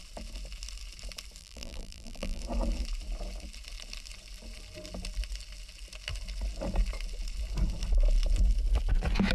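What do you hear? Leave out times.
Underwater sound through a camera housing on a speargun: a low water rumble that swells and fades, scattered knocks from handling, and a steady crackling hiss.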